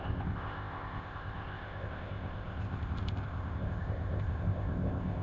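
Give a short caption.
Steady rumble of jet airliner engines on the airfield.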